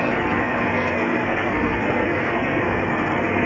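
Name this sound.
background noise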